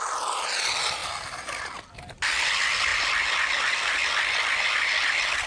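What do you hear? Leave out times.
Brushless electric motor of a 1/14-scale RC buggy whining as it drives. First the whine falls in pitch as the car slows. After a short break the car runs flat out on rough tarmac.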